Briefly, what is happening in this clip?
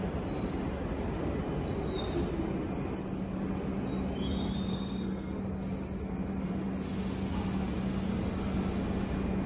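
New York City Subway R62 train pulling in alongside and braking to a stop, its wheels rumbling over the rails.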